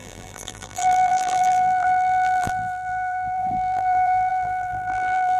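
Keys jangling and clicking at the ignition of a 2000 Ford F-350, then a loud, steady, high warning tone comes on about a second in and holds, with the engine not yet running.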